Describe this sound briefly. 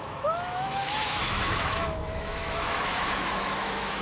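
A woman's anguished cries: short rising wails.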